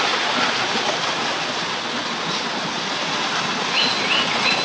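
Steady hum of distant street traffic, with a few short, high, rising chirps about four seconds in.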